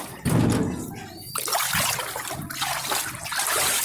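Shallow flood water splashing and sloshing as it is waded through, with one loud splash about half a second in, then smaller uneven splashes.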